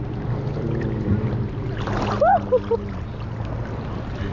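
Horses wading through shallow sea water, the water sloshing and swirling around their legs. About two seconds in there is a brief burst of short, high rising-and-falling vocal calls, like a person whooping.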